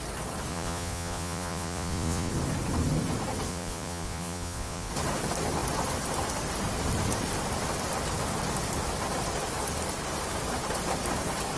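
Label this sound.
rain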